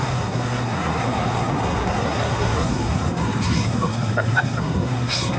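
Laughing gulls calling over steady wind and surf noise. In the second half come a few short calls, then a couple of longer falling calls near the end.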